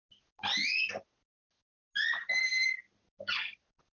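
Three short, high whistled calls: the first glides up in pitch, the second holds a steady high note, and a brief third call comes near the end.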